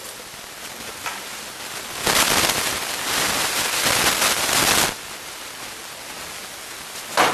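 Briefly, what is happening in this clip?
Rattan swords striking shields and armour.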